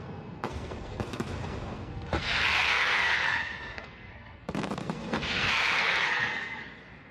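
Aerial firework shells bursting with sharp reports. Three times there is a long, loud hissing swell with a falling whistle-like tone through it, each lasting a second or more.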